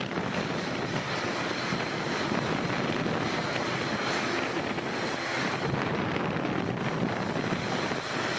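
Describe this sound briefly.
Airbus A320's CFM56 jet engines running steadily at low thrust as the airliner rolls slowly along the runway, a constant roar with a faint high whine.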